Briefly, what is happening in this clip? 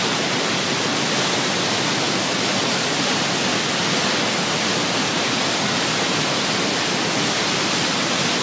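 Steady rush of whitewater from a creek and waterfall, an even hiss that does not change.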